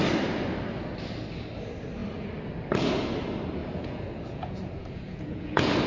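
Honour-guard drill during a changing of the guard: three sharp, loud strikes about three seconds apart, each followed by a long echo that dies away slowly.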